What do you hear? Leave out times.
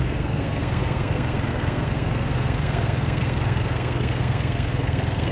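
Motorcycle engine idling steadily with a low, fast, even putter.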